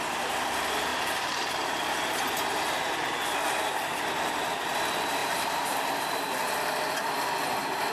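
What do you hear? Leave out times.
Tatra 815 8x8 trial truck's diesel engine running steadily under load as the truck drives over rough ground, with a faint high whine that rises and falls slowly.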